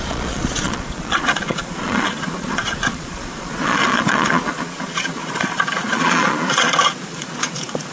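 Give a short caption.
Plastic containers and lids being handled and rummaged in a plastic bucket: irregular scrapes, clicks and rattles.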